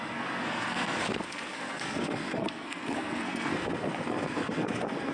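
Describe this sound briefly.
Wind noise on the microphone, with scattered splashes and squelches as hands dig in shallow water and wet mud.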